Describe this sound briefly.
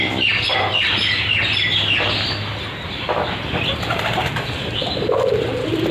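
Birds calling.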